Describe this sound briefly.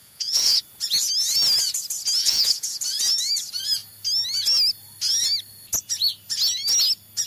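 Sunbird lure calls: kolibri ninja (van Hasselt's sunbird) in its busy 'ribut' chattering, mixed with sogon calls, a continuous stream of rapid, high, sharp chirps and trills with only brief breaks.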